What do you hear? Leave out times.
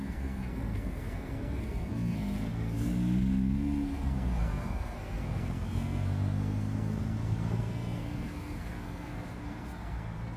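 Road traffic: motor vehicle engines accelerating past, their pitch rising and falling several times.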